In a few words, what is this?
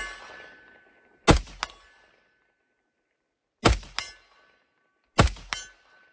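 rifle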